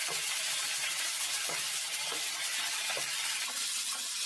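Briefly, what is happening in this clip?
Sliced bamboo shoots sizzling in oil in a metal frying pan as they are stirred and turned with chopsticks.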